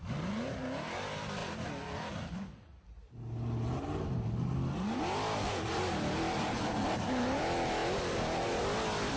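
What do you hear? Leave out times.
V8 engine of a tube-chassis rock bouncer buggy revving hard in repeated bursts as it climbs, pitch rising and falling with the throttle.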